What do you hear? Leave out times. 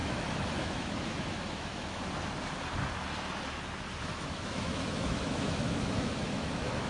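Sea surf breaking and washing up the beach.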